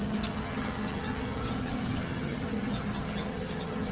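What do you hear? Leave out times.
Onboard sound of a Peugeot 106 XSi rally car's four-cylinder engine running at steady high revs, heard from inside the cabin.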